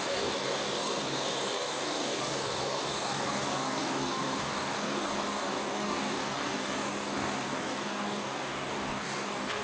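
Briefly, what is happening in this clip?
Diesel engines of heavily loaded dump trucks labouring up a steep hairpin climb: a steady engine drone whose pitch wanders slightly.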